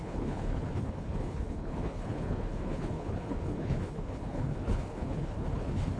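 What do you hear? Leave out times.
Ex-SNCF X5852 diesel railcar running, heard from on board: engine and wheels on the track.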